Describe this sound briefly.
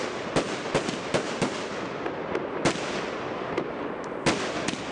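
100-shot Thunder King firework cake firing.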